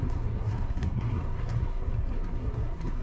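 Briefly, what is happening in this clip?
Semi-trailer truck's diesel engine running steadily under load on a rough dirt road: a continuous low rumble with a thin, steady high whine over it.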